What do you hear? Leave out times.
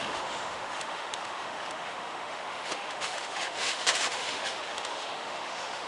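Shallow stream running steadily over gravel.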